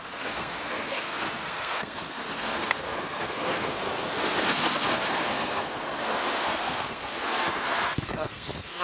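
Sea waves breaking and washing against a concrete sea wall, its steps and wooden groynes, with strong wind buffeting the microphone. The surf noise is continuous and swells loudest about halfway through.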